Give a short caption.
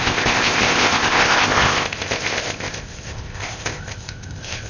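Several sharp knocks and clicks from a hollow plastic basket being handled.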